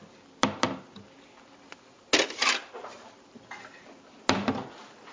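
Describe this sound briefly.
Close kitchen handling noises while Toaster Strudel is prepared: a cardboard box and plastic packaging being handled, with short knocks and clatters of a plate on the counter.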